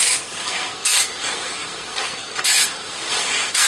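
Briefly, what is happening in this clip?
Dual-action airbrush spraying in short puffs of hiss, about ten in a row, as spots are dabbed onto fabric.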